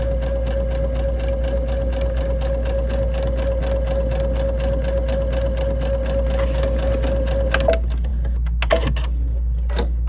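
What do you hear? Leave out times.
Domestic sewing machine edge-stitching a folded fabric handle strap: a few sharp clicks.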